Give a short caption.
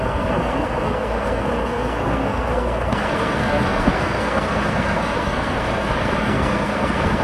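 Heavy lorry engine running steadily, a loud rumble with outdoor noise.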